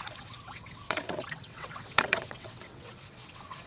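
Water trickling and splashing in a metal basin as freshwater mussels are scrubbed by hand, with two sharp clacks about a second apart, near the middle.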